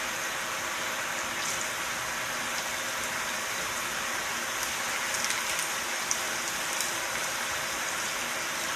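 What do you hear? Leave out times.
Onion and carrot tempura frying in shallow oil in a frying pan.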